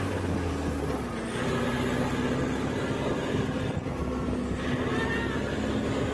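Yanmar 1160 SR turbo tractor's diesel engine running steadily while the tractor drives along, heard from the driver's seat. Its note eases down a little about a second in.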